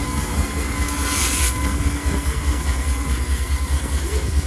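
Diesel engine of a Union Pacific GE wide-cab locomotive, the rear distributed-power unit of an intermodal train, rumbling deeply as it rolls past. A short hiss comes about a second in.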